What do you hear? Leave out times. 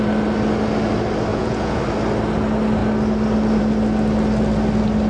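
Fendt 724 tractor running steadily under load, a loud constant drone with one unwavering hum, as it pulls a six-furrow reversible plough through stubble, with the rough noise of the soil and stubble being turned.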